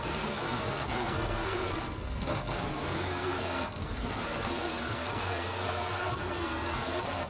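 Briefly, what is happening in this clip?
Petrol handheld leaf blower running steadily at high throttle, blowing grass clippings off lawn and footpath; the sound changes abruptly several times.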